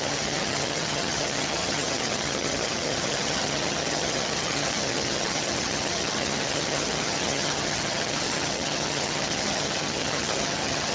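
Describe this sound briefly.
Seawater wash churning at the stern of a 1980-built, 17,400-ton car ferry under way. It makes a steady, even rushing with a deep rumble beneath it and no breaks.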